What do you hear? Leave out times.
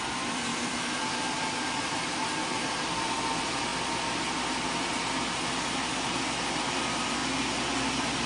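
A 2003 Chevy Silverado's 6.0-litre V8 held steadily above idle during a cold-start warm-up, heard from inside the cab as an even hum with a faint whine, slowly getting a little louder.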